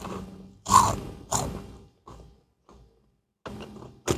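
Biting into and chewing a crisp churro: several short crunches about a second apart, the loudest about a second in. A paper sack starts to rustle right at the end.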